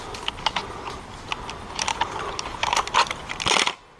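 Crunching and rustling handling noise: clothing and gear brushing and knocking against the GoPro as the wearer moves. Scattered small clicks run through it, with several loud knocks about three seconds in.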